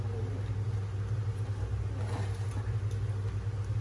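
A steady low mechanical hum, like a motor or engine running.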